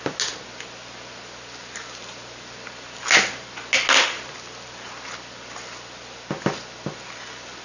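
Slime making short wet clicks and pops as it is pressed and tipped out of a glass container onto a table, with the loudest pops in a cluster near the middle.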